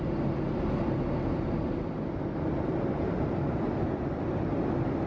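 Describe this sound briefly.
Steady cabin noise of a Boeing 787-8 airliner in cruise: a constant rush of engine and airflow noise with a low, steady hum underneath.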